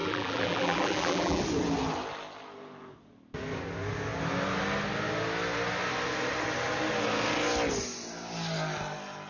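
Drag race cars running down the strip at full throttle, loud, the engine note falling as they pass by. A sudden cut about three and a half seconds in brings a second run, which drops away near the end.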